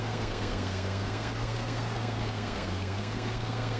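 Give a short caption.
A small river boat's motor running steadily under way, over a constant hiss of water and wind.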